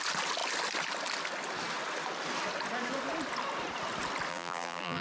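A mountain trout stream running as an even wash of water, with a few small clicks and knocks in the first second or so. Near the end comes a short, louder voice sound that falls in pitch.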